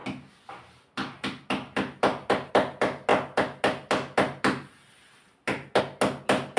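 Jowar (sorghum) roti dough being patted flat by hand on a floured counter: rapid palm slaps, about five a second, in two runs with a short pause about four and a half seconds in.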